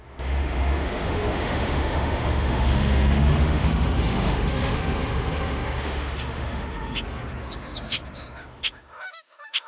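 A loud, steady rumbling noise that slowly fades and then cuts off suddenly about eight and a half seconds in. Birds chirp over it from about seven seconds, and honking bird calls follow the cut-off.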